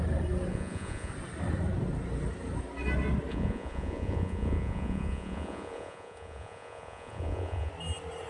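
Road traffic on a busy highway: vehicles passing with a heavy low rumble that swells and falls, and a short horn-like tone about two and a half seconds in.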